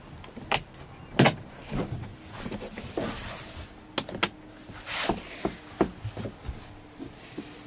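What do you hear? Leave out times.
Irregular knocks, clicks and bumps of a folding caravan's wooden overhead cupboard and wall panels being handled and fitted into place, with rustling between.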